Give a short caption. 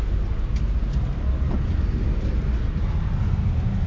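A steady, loud, deep mechanical rumble and hum.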